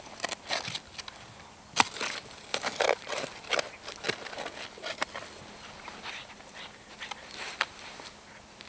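A spade digging into turf and soil: irregular scrapes and knocks as the blade is driven in and the earth is worked, with one sharp strike about two seconds in.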